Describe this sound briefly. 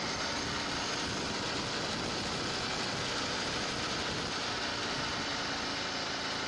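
Motorcycle engine running at road speed under heavy wind rush on the microphone.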